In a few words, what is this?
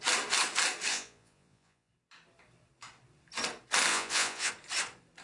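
ratchet wrench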